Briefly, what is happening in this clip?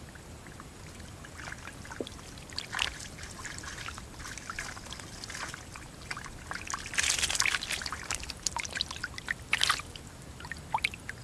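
Shallow muddy water trickling through a dug channel into a bamboo fish trap, with a few brief splashes.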